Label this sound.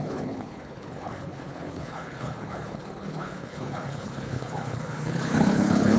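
motorcycle engine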